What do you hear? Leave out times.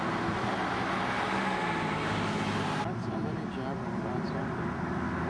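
Road traffic: cars and engines passing steadily on a busy street.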